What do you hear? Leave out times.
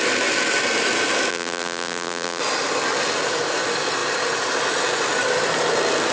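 Dodge V8 engine idling steadily at operating temperature while plain water is sprayed into its throttle body to burn off carbon.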